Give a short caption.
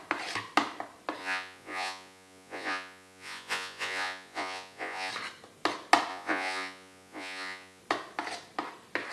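Metal spoon stirring cake batter in a metal bowl, clinking and scraping against the sides in a quick, uneven rhythm.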